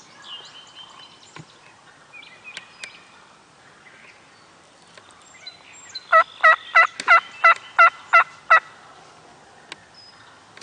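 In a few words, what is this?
turkey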